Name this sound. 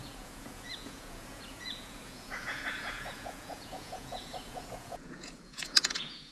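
birds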